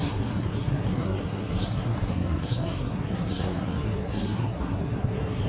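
A small caged parrot chirping in short, repeated calls, about two a second, over a steady low rumble.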